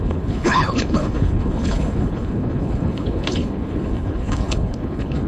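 Steady low water and wind noise around a kayak at sea, with one brief sharp sound less than a second in and a few faint ticks after it.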